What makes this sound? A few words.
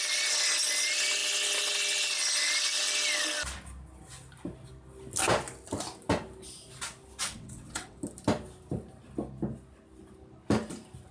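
hand plane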